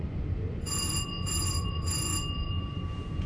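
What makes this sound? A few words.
bell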